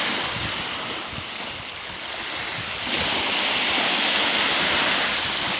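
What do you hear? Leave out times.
Small waves breaking and washing up a sandy lake shore.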